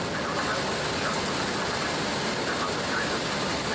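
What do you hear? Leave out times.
Steady rushing cockpit noise of a Boeing 767-300ER taxiing off the runway after landing.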